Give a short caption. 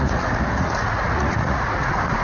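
Horse cantering on sand footing, its hoofbeats heard over a steady background rush, with scattered sharp clicks.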